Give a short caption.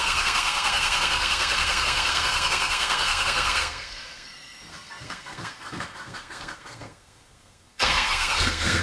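1979 Chrysler Cordoba V8 cranking over on the starter for a cold start after sitting for months.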